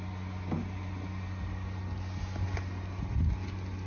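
Steady low hum of an idling vehicle engine, with a couple of small clicks as the plastic grille is worked loose at its clips and a low thump about three and a half seconds in.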